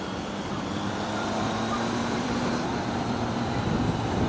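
Triumph Tiger 800's three-cylinder engine running at a steady pitch while riding, under a steady rush of wind noise. About four seconds in, the engine pitch dips and rises again.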